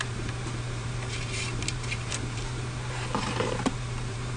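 Scattered small clicks and taps of jewellery and a clear acrylic drawer unit being handled, over a steady low hum.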